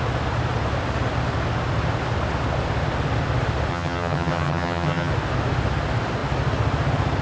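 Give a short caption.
Steady rush of flowing stream water, heavy in low rumble.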